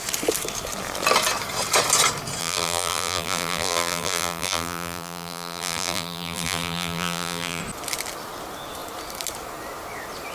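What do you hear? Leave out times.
Dry twigs snapped by hand and dropped into a small steel firebox stove.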